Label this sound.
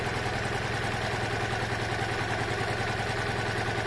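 motorcycle engine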